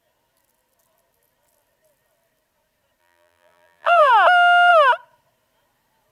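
A single loud pitched call about a second long, about four seconds in: a quick rising-and-falling note, then a held note that drops away at the end.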